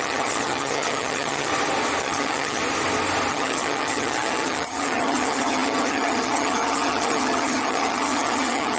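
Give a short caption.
Moderate background noise.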